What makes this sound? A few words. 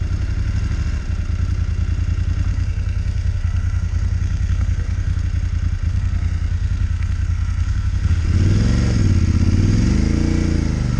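motorcycle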